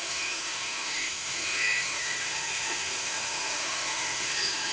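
Electric angle grinder cutting a ceramic tile: a loud, steady grinding that cuts in suddenly a moment in and runs on without a break.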